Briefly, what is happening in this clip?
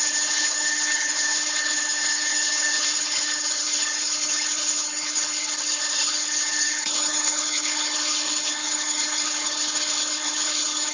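Bandsaw running steadily as it rips thin slats off a wooden board.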